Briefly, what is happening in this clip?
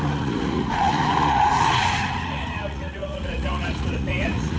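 Street stock race cars' engines running and revving as they circle a short oval track, the pitch rising and falling as drivers get on and off the throttle.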